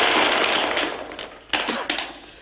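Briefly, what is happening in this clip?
Wartime film gunfire.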